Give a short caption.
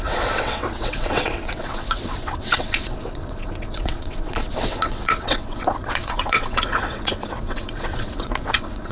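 Close-up eating sounds of rice and mutton curry eaten by hand: chewing and the wet sound of fingers mixing rice and curry on the plates, with many short sharp clicks.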